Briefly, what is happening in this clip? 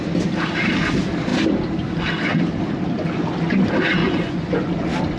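Wind and water around a small boat at sea: irregular splashes and slaps against the hull over a low, steady engine hum.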